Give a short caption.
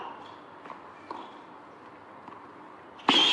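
Tennis balls struck by racquets in rallies on a hard court.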